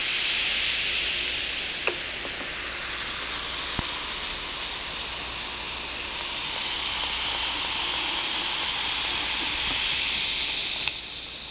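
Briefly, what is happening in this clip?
Baking soda and vinegar fizzing as the mixture foams up and over the cup: a steady hiss of carbon dioxide bubbles bursting.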